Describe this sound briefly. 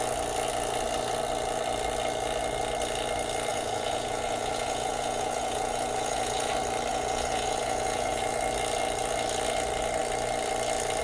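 Electric A/C vacuum pump running steadily with an even motor hum, evacuating air and contaminants from the refrigerant hoses.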